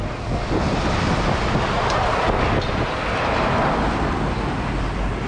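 Steady wind noise rumbling on a GoPro's microphone in a moving Ferris wheel gondola.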